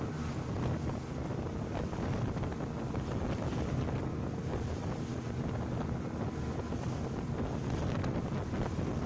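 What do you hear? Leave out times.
Speedboat running fast across open sea: a steady engine sound under the rush of water and spray from the hull, with wind buffeting the microphone.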